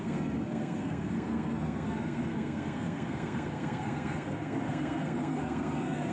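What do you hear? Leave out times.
Diesel engine of a tracked rice combine harvester running steadily while the machine crawls along.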